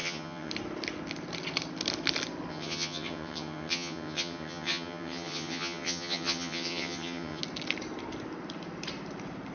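A foil booster-pack wrapper crinkling and crackling as it is picked at and torn open by hand, in many small irregular crackles. A low steady hum lies underneath.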